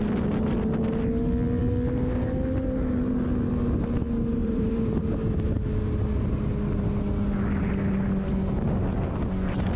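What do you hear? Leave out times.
Sport motorcycle engine running under way.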